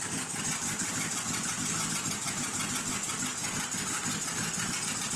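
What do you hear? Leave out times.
Pickup truck engine idling steadily.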